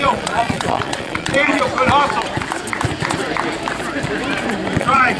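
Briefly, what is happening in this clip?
Sounds of a basketball game in play: indistinct voices of players and spectators calling out, with the ball bouncing and players' feet running on the court.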